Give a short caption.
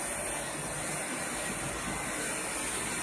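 Clamping-type bottle and jar washing machine running with water spraying inside: a steady rushing hiss that does not change.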